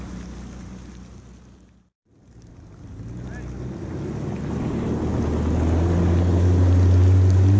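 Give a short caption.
WaveRunner personal watercraft engine pulling away.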